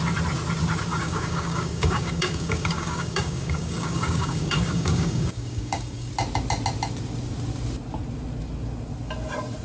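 Noodles, egg and onion sizzling as they are stir-fried in a nonstick frying pan, with occasional sharp clicks of wooden chopsticks against the pan. About halfway through, the sizzle drops away and a quick run of taps follows, then only a few faint clicks.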